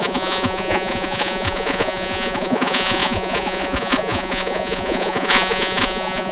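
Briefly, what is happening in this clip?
Shop vacuum running, its hose nozzle sucking sawdust and debris off a wooden stair tread: a steady rushing hiss with scattered clicks as bits rattle up the hose.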